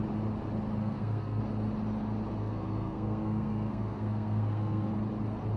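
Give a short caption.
A lawnmower engine running steadily, a low hum that gets a little louder and softer over time.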